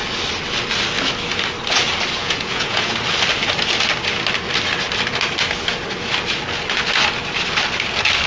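Large paper strips rustling and crinkling as hands slide and fold them across a table, with many small crackles scattered through a steady rustle.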